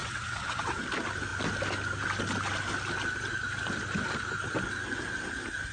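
Water spraying from a garden hose into a plastic paddling pool, a steady hiss with a constant high-pitched whine through it. Many short splashes come from a dog stepping about in the water.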